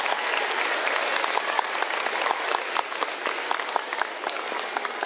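Audience applauding with many hands clapping, dying down near the end.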